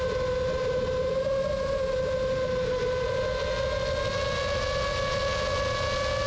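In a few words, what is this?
drone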